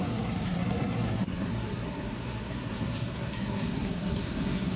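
Steady sizzling from meat cooking on a tabletop grill plate, over a low hum, with a few faint clicks.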